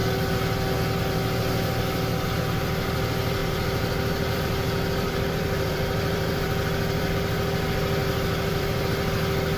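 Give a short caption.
Farm tractor's diesel engine running at a steady speed while pulling a planter, a low drone with a constant whine over it.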